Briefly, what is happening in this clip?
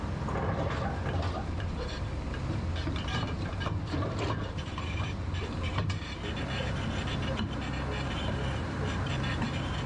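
Scallop fishing boat's diesel engine running steadily under load, with scattered knocks and rattles over it.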